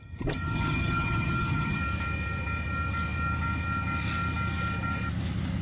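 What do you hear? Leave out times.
Diesel freight locomotive's air horn blowing a steady multi-note chord over the low rumble of the train.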